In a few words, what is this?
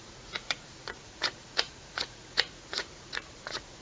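clicks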